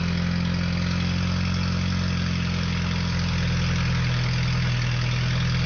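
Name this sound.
car exhaust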